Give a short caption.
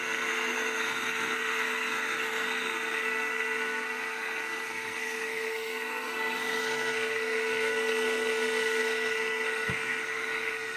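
Greenlee 690 vacuum/blower fishing system's motor running at full speed, working: a loud, steady whine over a rush of air.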